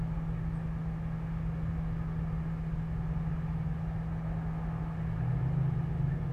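Steady low mechanical hum with a rumble beneath it, swelling slightly about five and a half seconds in.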